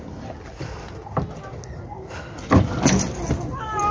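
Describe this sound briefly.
Scattered rustles and clicks as a dog shifts on plastic sacks.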